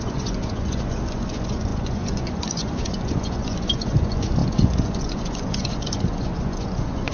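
Freshly lit lump charcoal crackling and popping in irregular sharp clicks as it catches fire after being started with lighter fluid, over a rough low rumble.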